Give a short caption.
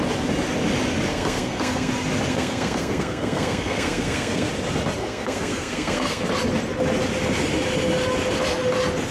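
Freight train's wagons rolling past at speed, a steady rushing din with continuous clickety-clack of wheels over the rail joints.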